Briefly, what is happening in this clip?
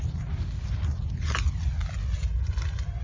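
Footsteps crunching on dry grass, leaves and twigs, with scattered short snaps.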